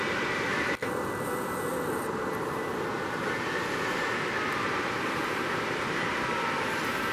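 Pacific surf breaking on a sandy beach: a steady wash of waves. The sound drops out for an instant about a second in.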